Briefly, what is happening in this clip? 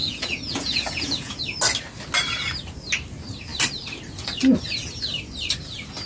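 Chickens cheeping and clucking, a steady stream of short high falling chirps, with scattered sharp clicks like dishes or cutlery being handled.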